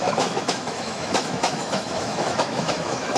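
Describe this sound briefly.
Train running.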